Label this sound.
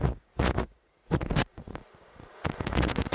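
rally car engine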